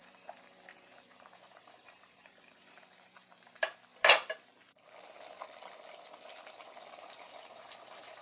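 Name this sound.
simmering curry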